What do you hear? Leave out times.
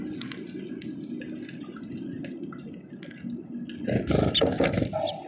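Rain dripping and tapping on a plastic window bird feeder: scattered sharp drip clicks over a steady low hum.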